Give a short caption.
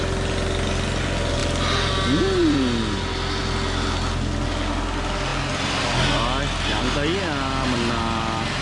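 Diesel engine of a long-reach crawler excavator running steadily with a low drone as it works its hydraulic boom, swinging a bucket of wet mud.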